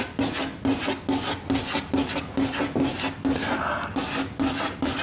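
Chalk on a blackboard drawing small circles one after another: a sharp tap and short scrape about twice a second, in a steady rhythm.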